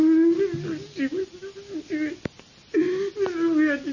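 A boy wailing aloud in long, drawn-out, wavering cries, with a short break before the second cry. A single sharp click comes in the break.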